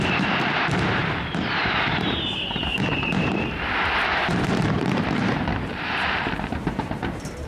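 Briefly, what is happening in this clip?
Fireworks display: aerial shells bursting in repeated bangs.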